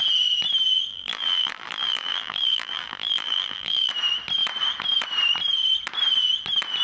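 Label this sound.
firework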